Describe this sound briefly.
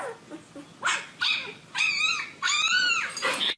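Recording of a husky puppy played back through a phone speaker: a series of short, high whimpers and yips that rise and fall in pitch.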